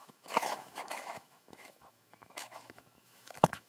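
Handling noise as the camera is picked up, moved and set down: rustling and a few light clicks and knocks, the sharpest knock about three and a half seconds in.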